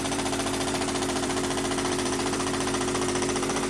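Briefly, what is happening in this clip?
Pre-war Meccano toy steam engine with an oscillating cylinder, running fast and steadily on compressed air: a rapid, even mechanical chatter over a steady hum.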